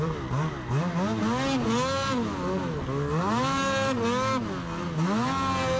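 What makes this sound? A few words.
snowmobile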